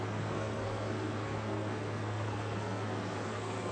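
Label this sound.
room noise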